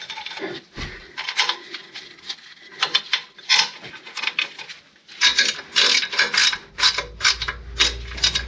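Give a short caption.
Hand ratchet clicking in quick runs as the clutch pressure plate bolts are run down onto the flywheel, among scattered metal clinks of the bolts and plate being handled.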